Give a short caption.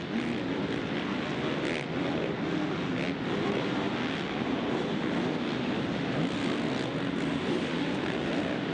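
Several motocross dirt bikes revving through a supercross track's jumps. Their engine pitch keeps rising and falling as the riders open and close the throttle, with bikes overlapping one another.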